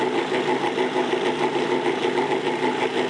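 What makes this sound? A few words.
food processor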